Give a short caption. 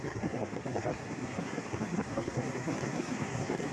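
Strong wind buffeting the microphone in constant gusts, over waves breaking and washing against concrete slabs and rocks on the shore.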